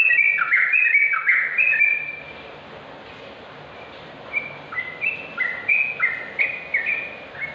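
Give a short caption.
Yellow-vented bulbul singing.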